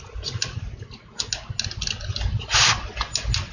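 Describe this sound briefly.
Irregular small clicks and taps of fingers handling a laptop's power button board and plastic button inside the open chassis, working to push a broken-off switch back into place.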